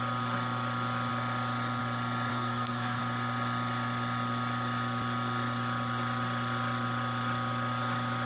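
Electric slow (masticating) juicer running steadily: a constant low motor hum with a higher steady whine above it.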